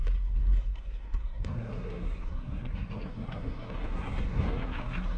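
A chorus of frogs croaking, with wind rumbling on the microphone; the croaking grows denser and louder about one and a half seconds in.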